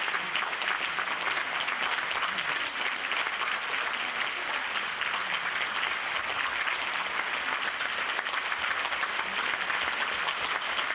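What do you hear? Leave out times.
Concert audience applauding steadily, a dense, even clapping with no break.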